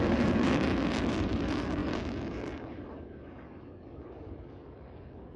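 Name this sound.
fighter jet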